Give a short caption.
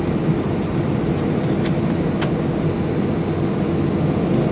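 Cabin noise of an Airbus A320 taxiing after landing: a steady low rumble and hum from the engines and airframe, with a faint steady tone and scattered light clicks.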